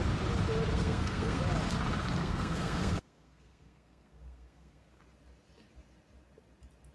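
Field audio of a prescribed burn in a pine forest: a loud, uneven rushing of wind and fire noise with voices in it, which cuts off suddenly about three seconds in. After that only faint, scattered clicks and taps of a pen on a sketchbook page.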